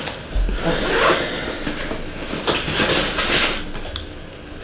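A bag being opened and rummaged through, with several rustling, scraping strokes about a second apart, as papers are pulled out of it.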